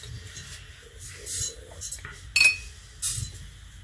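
Painting gear clinking: a few light taps, the loudest about two and a half seconds in with a short ring.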